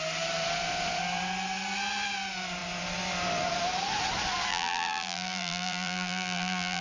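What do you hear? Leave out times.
Brushless motors and propellers of a ZMR 250 racing quadcopter, recorded by the GoPro mounted on it: a loud, steady whine that swings up and down in pitch as the throttle changes during freestyle flight.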